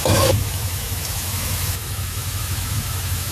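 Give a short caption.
Sliced onions sizzling in hot oil in a metal kadai, frying toward golden brown.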